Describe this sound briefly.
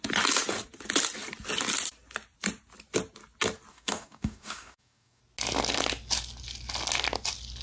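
Hands squeezing, pressing and stretching thick white slime, giving dense, irregular crackling and tearing sounds.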